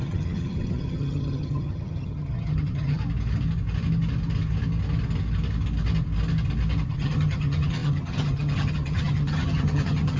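Classic-car V8 engines rumbling at low speed as a line of cruise cars rolls slowly past, growing gradually louder as a supercharged Chevelle approaches.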